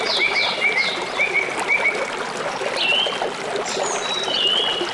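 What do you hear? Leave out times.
Nature ambience of a steadily running stream.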